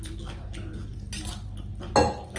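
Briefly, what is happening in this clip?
Fork and spoon clinking and scraping on a plate, with chewing of rice noodles and chicken feet.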